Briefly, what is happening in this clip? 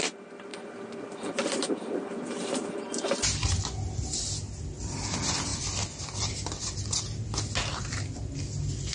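Book-page paper pockets and cut-outs being handled and rustled, with several sharp taps on the table.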